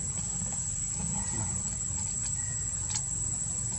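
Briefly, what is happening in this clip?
Steady high-pitched drone of an insect chorus, over a low background rumble, with a few light scattered clicks.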